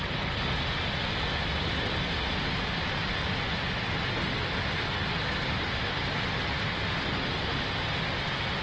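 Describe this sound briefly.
Airbus A321neo flight deck in the climb: a steady rushing noise of airflow and engines at climb thrust.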